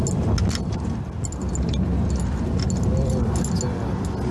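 Inside the cabin of a Mitsubishi Xpander at highway speed: a steady low rumble of road and engine, with light rattling clicks scattered throughout from something loose in the car.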